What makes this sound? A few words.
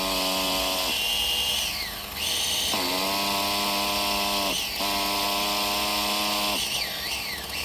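starter box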